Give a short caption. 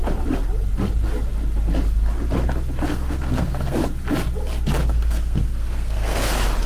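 Kazmi X9 tent fabric rustling and swishing in repeated surges as the tent is hoisted on its crossed poles.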